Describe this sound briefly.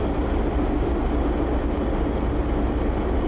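Steady low rumble with a rushing noise over it, from a large car ferry's engines and propeller wash as it manoeuvres in harbour.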